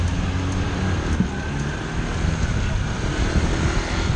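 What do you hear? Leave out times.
City road traffic heard from a bicycle: a steady low rumble of vehicle engines.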